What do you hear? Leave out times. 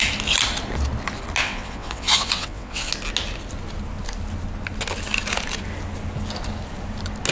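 Pleated paper cake cups crinkling and clicking as they are picked up, pressed open and set down by gloved hands, in irregular sharp rustles.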